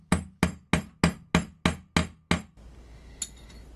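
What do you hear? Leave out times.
Small hammer striking a steel pin on the anvil of a bench vise, joining a steel bar to a small plate for a handmade OTF knife mechanism.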